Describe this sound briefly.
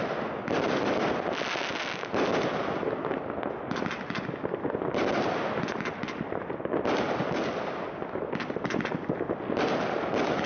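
Consumer firework cakes firing in a rapid, near-continuous string of launch shots and bursting breaks, with no pause.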